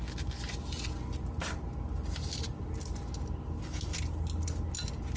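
Metal spoon scraping the seeds out of a halved zucchini: a run of short, soft scrapes and clicks, with a sharper click about one and a half seconds in and two more near the end.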